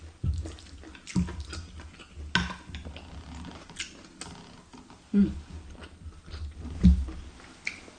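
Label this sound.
spoon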